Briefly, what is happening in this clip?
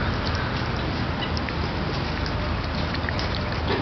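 A cat lapping broth from a glass bowl, heard as scattered small ticks of the tongue over a steady background hiss.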